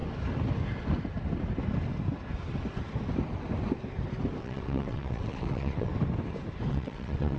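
Steady rumble of an ICF passenger coach running at speed on a diesel-hauled express train, with wind buffeting the microphone.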